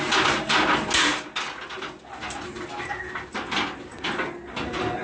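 Clicks and knocks of a sliding glass window panel being handled and worked in its frame, with one sharp knock about a second in, then softer scattered taps.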